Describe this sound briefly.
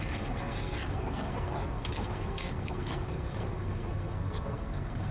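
Chopsticks clicking and scraping lightly against an iron griddle and a rice pot, over a steady low rumble.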